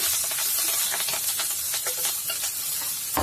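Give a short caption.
Tempering of mustard seeds, dals, chillies and curry leaves sizzling in hot oil in a nonstick kadai.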